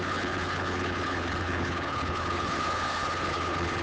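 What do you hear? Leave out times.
Onboard sound of a race car's Suzuki Hayabusa 1300 inline-four motorcycle engine with Akrapovič exhaust, running at steady revs through a corner, heard over heavy wind noise on the car's camera. Loud, with the pitch holding level.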